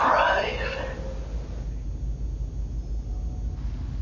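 A brief breathy, whisper-like sound, then a steady low rumble on the microphone.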